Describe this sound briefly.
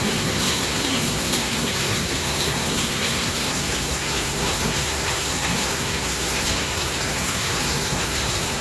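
Water running steadily from a tap, an even, unbroken rush.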